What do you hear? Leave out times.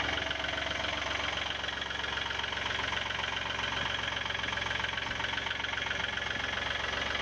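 Yanmar V3-6 wheel loader's diesel engine idling steadily.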